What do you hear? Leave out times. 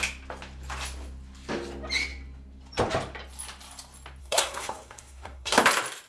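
A door handle and lock being worked: a run of sharp clicks and rattles with a jangle like keys, over a low steady drone.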